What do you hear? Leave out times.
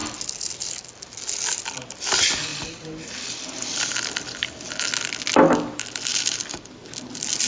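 Sprinkles rattling and pouring out of a plastic shaker jar, with handling rustle and a few sharp knocks.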